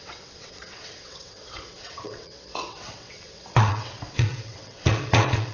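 A man's short, throaty vocal bursts, four in quick succession about three and a half to five and a half seconds in, right after a drink of cola. Before them come only faint small mouth and table clicks.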